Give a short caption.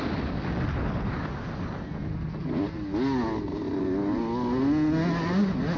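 Motocross bike engine heard from an onboard camera, revving up and down with wind rushing over the microphone; its pitch climbs and drops several times as the rider accelerates and backs off.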